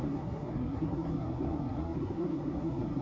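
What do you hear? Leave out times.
Boeing 737-800 cabin noise from a forward seat: the CFM56-7B engines running at climb power, a steady, loud drone with several unchanging low hums layered over rushing air, the fan's buzzsaw tone.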